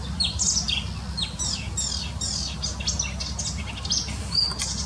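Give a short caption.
Marsh warbler singing.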